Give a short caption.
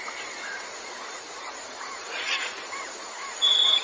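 Small birds calling and singing over a steady background hiss.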